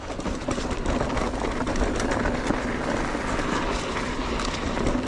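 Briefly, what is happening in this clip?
Mountain bike riding down a dirt singletrack trail: a steady rush of tyre and wind noise with occasional sharp clatters of the bike over roots and rocks.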